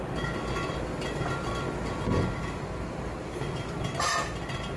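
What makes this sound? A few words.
frying pan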